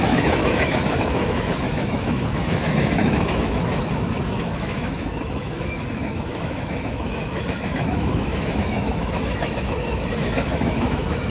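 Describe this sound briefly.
CSX freight train passing close by: a steady rumble and clatter of wheels on the rails.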